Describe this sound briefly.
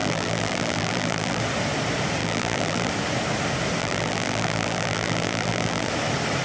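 Steady rush of a rocky stream cascading over boulders, running at high water after heavy rain.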